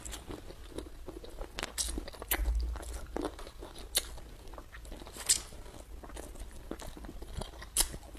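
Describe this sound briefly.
Close-miked eating of Sichuan-pepper chicken feet: biting and chewing, with many sharp, irregular crunches as she gnaws the feet.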